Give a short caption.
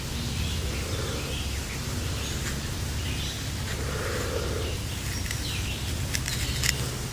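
A pocket-knife blade cutting a notch into a dry wooden bow-drill hearth board.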